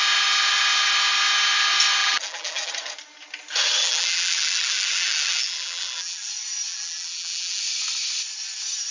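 A power-tool motor whines steadily for about three seconds. After a short dip, a table saw cuts through a wooden board, with a dense rasping noise from about three seconds in.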